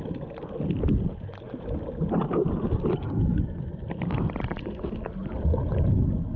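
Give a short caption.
Muffled underwater water noise picked up by a GoPro camera held below the surface.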